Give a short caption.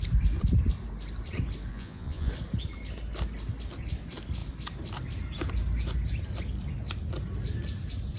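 Close-miked eating: chewing with many small wet mouth clicks and smacks, over a low uneven rumble.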